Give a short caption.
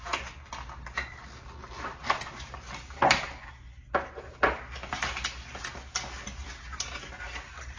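Folded paper and cardboard packaging being handled and unfolded, rustling and crinkling, with scattered sharp taps and clicks.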